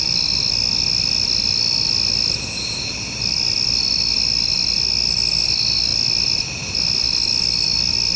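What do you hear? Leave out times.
Night chorus of crickets.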